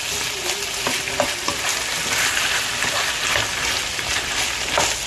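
Diced chicken breast and potatoes frying in a nonstick pan: a steady sizzle, stirred with a wooden spatula that knocks against the pan a few times, the sharpest knock about four and a half seconds in.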